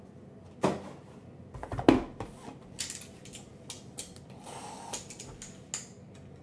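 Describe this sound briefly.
Cardboard trading-card boxes being handled on a table: scattered sharp clicks and knocks with scraping and rustling.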